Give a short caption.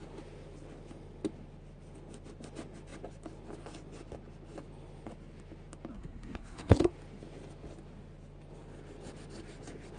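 Nike Air Max 90 sneaker upper being cut and torn apart by hand.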